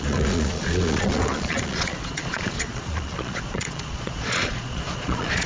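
Bicycle being turned around with a phone strapped to it: scattered light clicks and rattles, with a quick run of clicks near the end.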